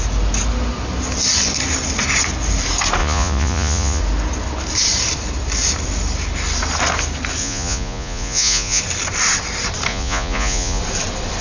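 Glossy comic-book pages being turned and smoothed by hand: a series of short papery swishes and rustles, irregularly spaced a second or so apart.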